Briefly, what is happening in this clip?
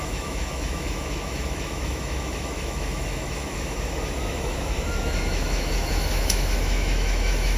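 NJ Transit F40PH-2CAT diesel locomotive running as it creeps up to a passenger car to couple, a loud steady low rumble.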